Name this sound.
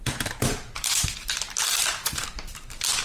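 card packaging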